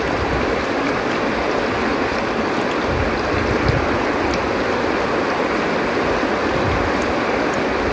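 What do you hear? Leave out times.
River water rushing steadily over stones close by, an even, unbroken flow.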